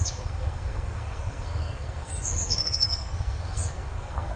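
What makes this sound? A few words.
bird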